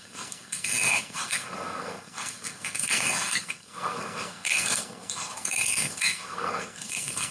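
Small knife cutting and shaving a bar of hard Lux soap: quiet, irregular crisp scrapes and cracks as the blade bites into the hard soap and flakes break away.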